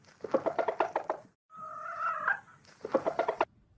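Chicken calls: a drawn-out pitched call followed by a quick run of clucks, the same phrase heard twice with a short break between.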